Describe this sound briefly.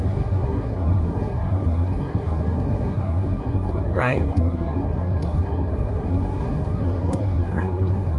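Steady low rumble of a car in motion, heard inside the cabin.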